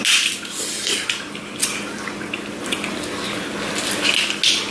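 Eating a crab-leg seafood meal: a scatter of sharp clicks and cracks from shells and utensils against the dishes, two close together near the end, with quieter handling of food in between.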